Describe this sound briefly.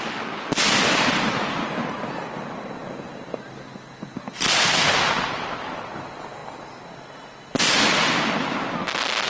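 Fireworks going off: eight loud booms at irregular intervals, each with a long echoing tail.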